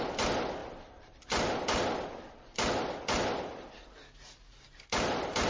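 A series of loud bangs, like heavy slams or blows. They come in four pairs about half a second apart, and each one dies away quickly.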